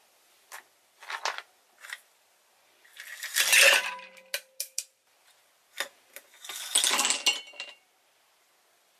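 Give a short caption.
A run of separate clinks and clatters as glassware and a stainless steel cocktail shaker tin are handled and set down on a wooden counter.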